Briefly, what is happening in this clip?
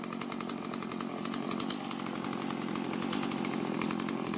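Stihl MS 170 two-stroke chainsaw running at idle after a cold start.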